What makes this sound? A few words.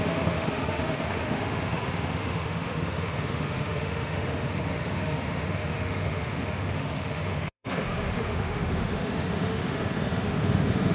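truck engine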